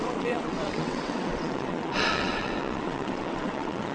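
A shallow stream running steadily over a stony bed, with a brief hissing rustle about two seconds in.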